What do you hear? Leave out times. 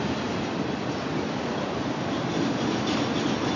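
A freight train of autorack cars rolling past, its wheels on the rail making a steady, unbroken rolling noise.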